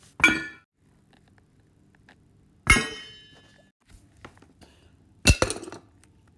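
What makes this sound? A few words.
knocks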